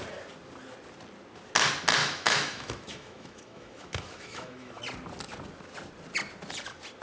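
Punches landing in a quick flurry of four or five sharp hits about two seconds in, followed by a few single hits and shuffling footwork on the ring canvas.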